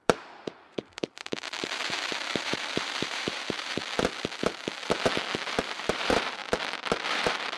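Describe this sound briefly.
Rock Your World multi-shot consumer firework cake firing.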